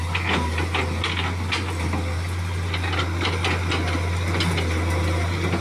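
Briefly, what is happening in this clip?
Wheeled excavator's diesel engine running steadily with a low, even hum.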